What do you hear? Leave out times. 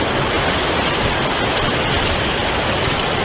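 Shallow river riffle rushing over cobbles.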